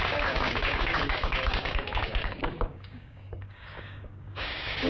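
Applause from a small group, a dense patter of hand claps that dies away about two and a half seconds in; a band starts playing just before the end.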